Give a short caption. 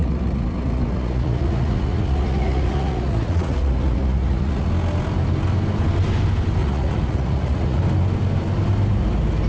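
Cabin sound of a Scania OmniCity N230UD double-deck bus on the move: its rear-mounted nine-litre five-cylinder diesel running under load over steady road and tyre noise, the engine note rising and falling as the bus accelerates and changes gear.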